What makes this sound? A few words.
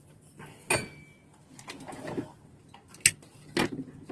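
lamp switch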